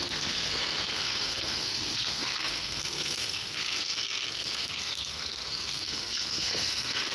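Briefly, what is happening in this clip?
Water spraying from a garden hose nozzle onto plant leaves and the ground, a steady hiss with a few faint ticks of drops.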